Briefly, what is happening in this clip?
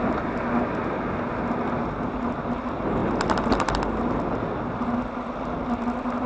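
Steady road and wind noise of a bicycle ride along a road with traffic.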